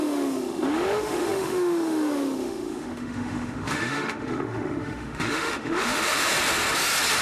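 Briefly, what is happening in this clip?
Chevrolet Camaro engines revving through loud exhausts: repeated quick rev blips, each one rising sharply and dropping back, among stretches of held high revs.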